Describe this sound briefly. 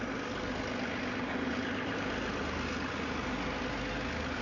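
Several NSW 48 class Alco diesel locomotives working a freight train, their engines running under load.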